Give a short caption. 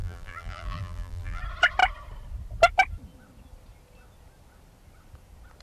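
Wild turkey calling.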